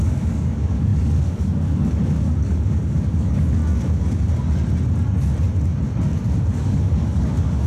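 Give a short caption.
Coupled Tatra T3 trams running along the track between stops, heard on board: a steady low rumble.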